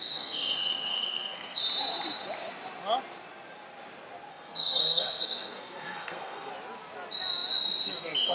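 Referee whistles blowing short blasts, about five in all, each under a second and at slightly different high pitches, over background chatter in a large hall.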